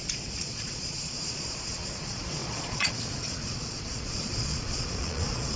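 Two light metallic clicks from hand tools on the bare engine, a small one just after the start and a sharper one about three seconds in, over a faint steady high hiss.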